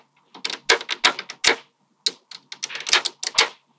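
Small magnetic metal balls clicking sharply as they snap together and onto a cylinder built of the same balls: an irregular run of quick clicks with short gaps.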